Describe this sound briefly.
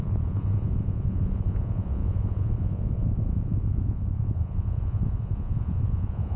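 Steady low rumble of a Chevrolet K1500 Z71 pickup driving on a snow-covered road, its engine and the tyre and road noise running evenly without revving.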